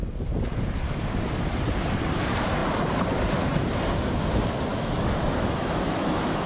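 Ocean surf breaking and washing up a sandy shore, a continuous rush of foaming water that swells around the middle as a wave crashes in close and eases a little near the end.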